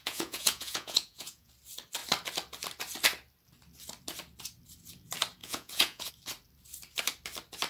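A stack of paper cards being shuffled and handled by hand: quick papery flicks and snaps in several runs, with short pauses between them.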